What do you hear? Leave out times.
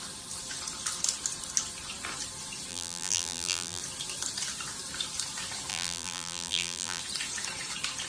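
Water spraying from a handheld shower head lying on a shower floor.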